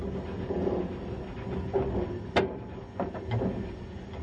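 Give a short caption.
Steam locomotive running on the line.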